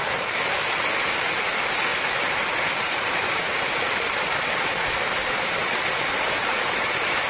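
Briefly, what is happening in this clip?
Steady rushing noise of flowing water, even and unbroken throughout.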